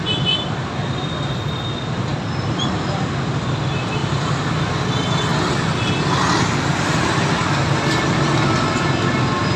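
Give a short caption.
Dense motorbike and scooter traffic crawling past, a steady hum of many small engines that grows slowly louder, with a few brief horn toots.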